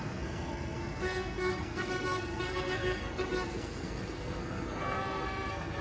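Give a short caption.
Diesel tractors rumbling past in a slow procession.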